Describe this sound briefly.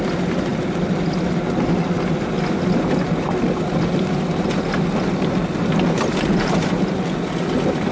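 Car driving over a rough, potholed gravel road, heard from inside the cabin: a steady road and tyre rumble with frequent small clicks and knocks from gravel and the bumps.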